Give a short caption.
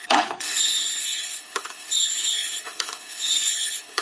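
Radial arm saw running with a steady hum, its blade pulled through a wooden block again and again to cut kerfs, with several loud sharp cuts.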